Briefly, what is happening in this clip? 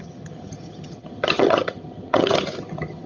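Metal alligator clips and wire leads rattling and clicking as they are clipped onto screw terminals of wooden circuit blocks.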